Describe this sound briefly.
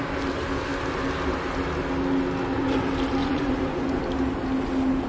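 A motor running steadily with a constant hum over a noisy rush.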